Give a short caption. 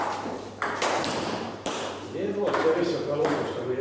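Table tennis rallies: the ball clicking back and forth off the paddles and the Butterfly table top in several bursts of rapid knocks, with short pauses between points.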